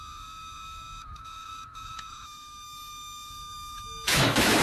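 FIM-92 Stinger seeker's steady high acquisition tone, the sign that the missile has locked onto the target, then a sudden loud blast a little over four seconds in as the missile is fired and the tone cuts off.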